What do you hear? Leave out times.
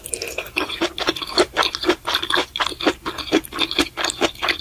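Close-miked chewing and slurping of wide, sauce-coated glass noodles, with a dense run of wet, crunchy mouth clicks.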